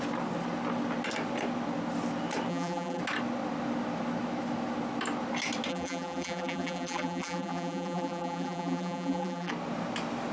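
Hand tools on metal: scattered clicks and taps as a ratchet works the mounting bolt of a new rear shock on a BMW K1200LT, with a single ringing metal clink near the end. A steady low hum runs underneath.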